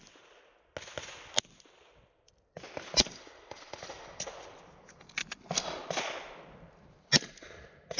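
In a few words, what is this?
pistol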